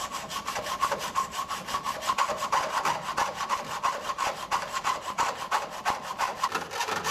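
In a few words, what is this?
hacksaw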